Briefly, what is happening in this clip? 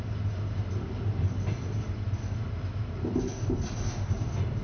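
Passenger railway coach running on the line, heard from the vestibule of the last car: a steady low rumble of wheels on rail.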